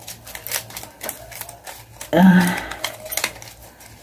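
Paper rustling and crinkling with scattered soft clicks as fingers work a small sprig out of a paper flower. A short murmur of voice comes about two and a half seconds in.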